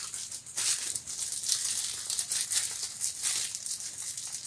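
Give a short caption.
Plastic courier mailer bag crinkling and crackling irregularly as it is handled and cut open with scissors.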